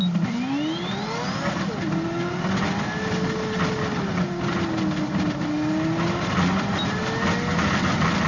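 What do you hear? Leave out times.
Yutong ZK6831HGA city bus engine heard from the driver's seat while the bus is under way and picking up speed: the engine note climbs and falls several times, dipping sharply now and then, with a higher whine rising along with it over steady road and tyre noise.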